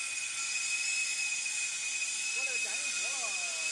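Steady factory machinery noise: a constant hiss with a high, unchanging whine. A person's voice speaks briefly over it in the second half.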